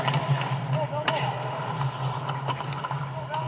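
Live ice hockey play heard from the goal: sticks and puck clacking, with the sharpest crack about a second in, skates on the ice, and players shouting short calls, over a steady low arena hum.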